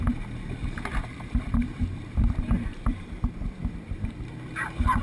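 Water slapping against the hull of a jet ski sitting in the water, irregular dull knocks, with a louder knock near the end.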